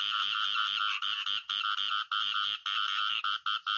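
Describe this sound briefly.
Khiat i-mo frogs (เขียดอีโม้) croaking in long trains of rapid pulses.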